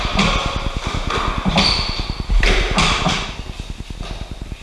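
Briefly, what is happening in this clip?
A game of fives in a hard-walled court: the ball slapped by gloved hands and smacking off the walls in irregular sharp knocks, with footsteps and shoe scuffs on the court floor.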